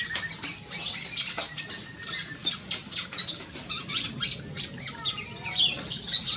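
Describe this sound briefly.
Black-and-crimson oriole calling again and again among a busy chatter of other birds, with a few short whistled trills mixed in.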